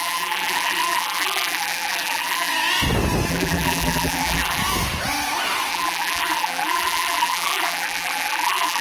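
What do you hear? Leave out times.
Small FPV quadcopter's motors and propellers, flying on broken props.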